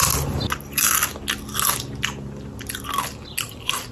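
Doritos tortilla chip being bitten and chewed close to the microphone: a loud crunch at the first bite, then a run of irregular, fainter crisp crunches, roughly three a second.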